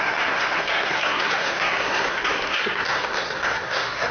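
Congregation applauding, the clapping thinning out and dying down near the end.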